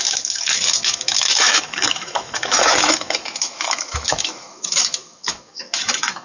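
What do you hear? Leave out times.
Baseball card pack wrapper crinkling as it is torn open, and stiff 2020 Topps Heritage cards rustling and clicking as they are shuffled through by hand. The sound comes in irregular bursts with two short pauses.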